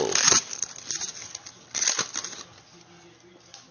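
A foil trading-card pack wrapper being torn open and crinkled by gloved hands, in several bursts over the first two and a half seconds.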